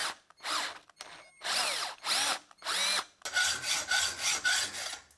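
Hacksaw cutting through a steel pin held in a vise: about ten back-and-forth strokes, each a scraping rasp with a squealing ring from the metal. The strokes become quicker from about three and a half seconds in and stop just before the end.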